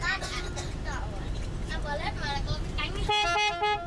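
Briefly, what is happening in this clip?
Steady low engine and road rumble heard from inside a moving vehicle.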